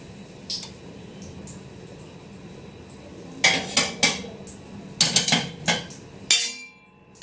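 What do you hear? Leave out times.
Metal spatula and utensils clinking and scraping against a griddle: a few sharp clinks early.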